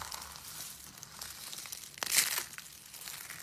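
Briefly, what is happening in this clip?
Soap being crushed and crumbled: a dense, continuous crunching and crackling, with a few brief breaks.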